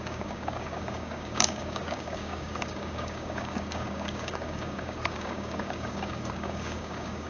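Rain pattering: irregular drops tapping, one louder tap a little under one and a half seconds in, over a steady low hum.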